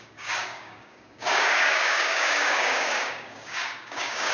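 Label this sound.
putty knife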